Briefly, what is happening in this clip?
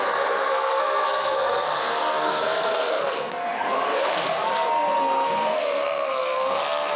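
NASCAR Cup car's V8 engine held at high revs during a burnout, its pitch wavering up and down as the throttle is worked, over the hiss and squeal of the spinning rear tyres.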